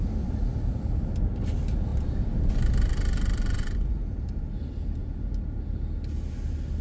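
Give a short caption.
Car interior driving noise: steady low engine and tyre rumble from the moving car.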